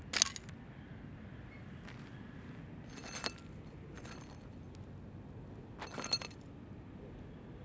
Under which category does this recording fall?
Sound effects > Other